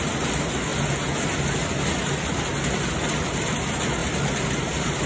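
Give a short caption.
Heavy rain falling steadily, splashing on flooded ground and puddles.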